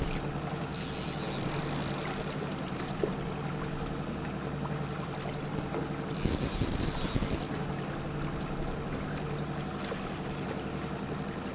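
Boat's outboard motor running steadily at trolling speed, with wind and water around the hull. Three short high-pitched hissing bursts come about half a second in, around the middle, and near the end.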